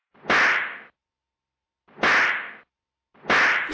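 Three loud slap hits, spaced about a second and a half apart, each a sharp crack with a short fading tail.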